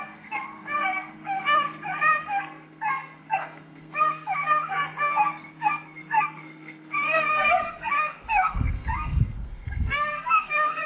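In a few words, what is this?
dog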